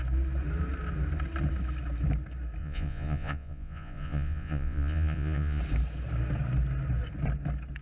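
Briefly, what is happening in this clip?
Off-road buggy's turbocharged VW AP engine running under way over rough ground, its rumble rising and falling with the throttle, heard close up from the buggy itself with wind on the microphone.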